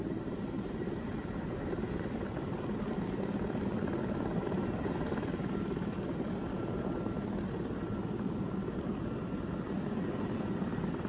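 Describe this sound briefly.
Erickson S-64 Air-Crane heavy-lift helicopter hovering, its twin-turbine engines and rotors running with a steady, unbroken noise and a faint high whine above it.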